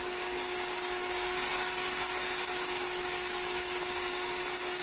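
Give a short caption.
Work Sharp belt knife sharpener running with a steady motor whine while a kitchen knife is drawn through its guide against the abrasive belt.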